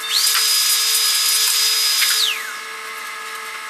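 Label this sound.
power tool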